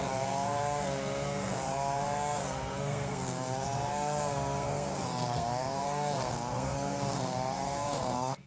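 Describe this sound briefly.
Maruyama BT230L two-stroke string trimmer running at low speed.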